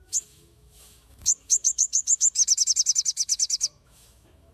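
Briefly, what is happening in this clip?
Caged sogon songbird singing in sharp bursts.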